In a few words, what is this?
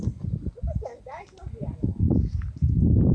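microphone noise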